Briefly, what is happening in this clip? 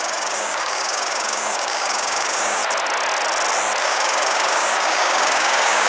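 A bird calling over a steady rushing background.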